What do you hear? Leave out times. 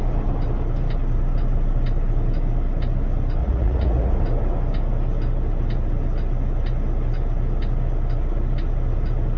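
Kenworth T680's diesel engine idling steadily, heard from inside the cab.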